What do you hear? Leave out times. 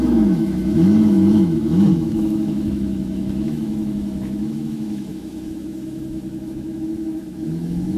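Chevrolet pickup truck engine running as the truck is backed into position, its note rising and falling a few times.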